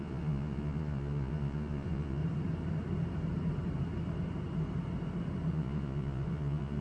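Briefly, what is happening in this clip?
Cabin noise inside a Boeing 717-200: the steady low drone of its two rear-mounted Rolls-Royce BR715 turbofans and the airflow, unchanging throughout.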